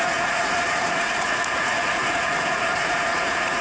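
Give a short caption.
Mountain bike rolling along a paved trail: a steady whirring hum with several held tones over a hiss.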